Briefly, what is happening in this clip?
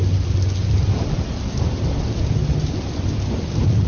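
Steady rain with rolling thunder underneath.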